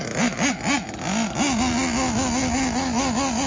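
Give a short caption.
Kyosho Inferno NEO ST 3.0 RC truggy's small nitro engine revving hard and easing off again and again as it is driven, its pitch rising and falling, with scattered clicks.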